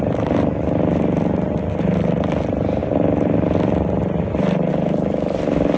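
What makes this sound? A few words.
drone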